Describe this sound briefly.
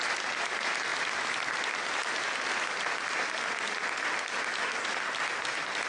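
Audience applauding steadily and at length, a dense even patter of many hands clapping.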